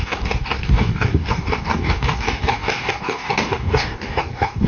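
Airsoft gun firing in a long, steady burst, a rapid rattle of several shots a second.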